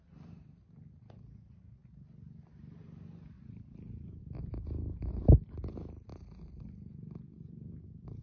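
Domestic cat purring close to the microphone, a steady pulsing low hum that grows louder toward the middle, with a few small clicks and rustles. One sharp thump about five and a half seconds in is the loudest sound.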